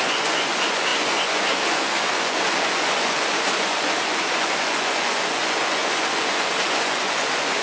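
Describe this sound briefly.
Heavy rain pouring steadily.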